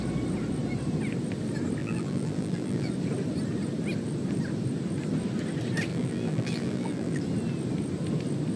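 Outdoor ambience: a steady low rush with scattered short bird calls and a faint, evenly pulsing high sound throughout.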